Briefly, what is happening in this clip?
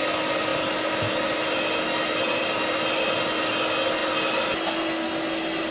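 Electric hand mixer's motor whining as its twin wire beaters whisk eggs and caster sugar in a steel bowl.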